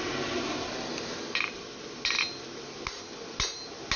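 Blacksmith working hot iron: four separate metallic strikes in the second half, about half a second to a second apart, the first two ringing briefly, as tongs and hammer meet iron and the anvil.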